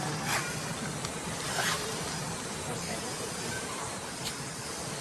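Steady outdoor hiss with three short, sharp crackles of dry leaf litter as macaques shift about on it.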